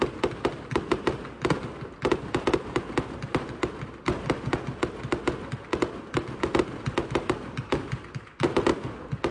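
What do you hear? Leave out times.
Firework cakes firing.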